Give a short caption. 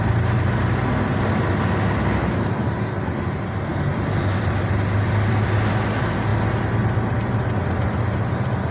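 Steady engine hum and road noise of a vehicle driving along a highway, heard from inside the cabin.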